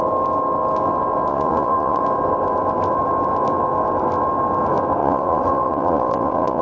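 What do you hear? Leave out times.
Dark ambient drone: several steady held tones over a dense hissing noise bed, with faint scattered crackles, unchanging throughout.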